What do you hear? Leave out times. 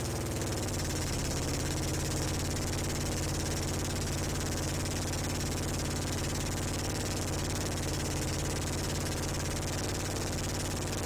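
1983 Honda ATC200E Big Red's single-cylinder four-stroke engine idling steadily through an aftermarket CRF230 exhaust.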